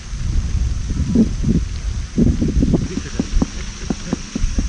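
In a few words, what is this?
golf shot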